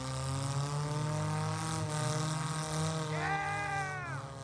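Several demolition-derby car engines running together in a steady drone. About three and a half seconds in, one engine revs up and drops back.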